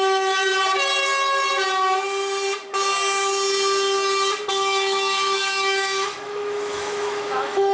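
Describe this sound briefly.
Truck air horns blowing long, loud blasts of several tones together, the chord shifting now and then.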